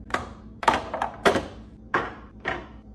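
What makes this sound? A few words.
plastic container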